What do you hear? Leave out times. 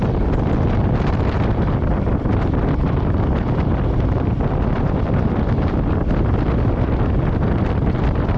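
Steady wind rush over the microphone of a camera on a moving motorcycle, with a Royal Enfield Meteor 350's single-cylinder engine running evenly underneath at cruising speed.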